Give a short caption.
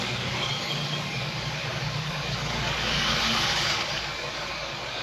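A steady low engine hum over a broad background hiss.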